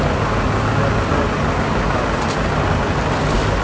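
Town street traffic: a steady low rumble of cars and a van passing and idling at a junction, with no single event standing out.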